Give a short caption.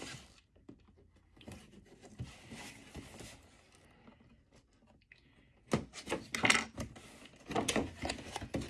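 A cardboard figure box and its clear plastic packaging being handled and opened.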